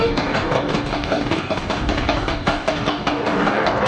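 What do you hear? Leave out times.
Hydraulic rock breaker on a Hyundai HX480L excavator hammering rock.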